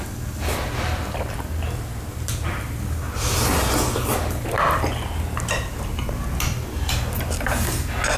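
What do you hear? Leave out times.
Chopsticks and tableware clinking and tapping against plates and bowls during a meal, with scattered light clicks and a few louder clinks. A steady low hum runs underneath.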